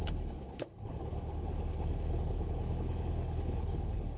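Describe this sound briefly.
Piper Archer III's four-cylinder Lycoming engine idling, heard from inside the cockpit.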